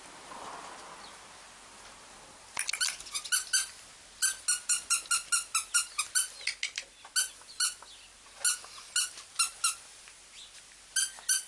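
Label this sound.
dog toy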